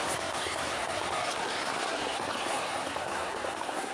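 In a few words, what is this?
footsteps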